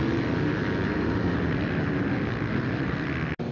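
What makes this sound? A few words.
motocross motorcycles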